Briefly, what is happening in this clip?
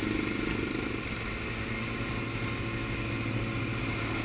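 Honda CBR600F inline-four engine running steadily at highway cruising speed, heard from the rider's seat over road noise.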